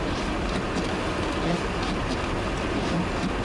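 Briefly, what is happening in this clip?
Semi trucks moving slowly through deep snow: diesel truck engines and road noise.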